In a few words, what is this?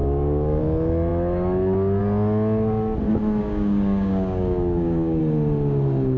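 motorcycle engine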